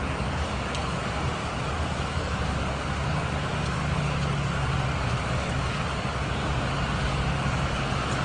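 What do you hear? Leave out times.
Steady rain hiss over busy city traffic: car engines running and tyres on wet roads.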